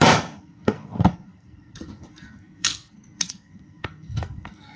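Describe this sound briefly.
Pliers used as a hammer, knocking a plastic conduit clip's nail into a wooden board.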